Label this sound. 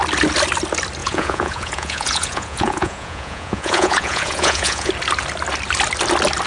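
water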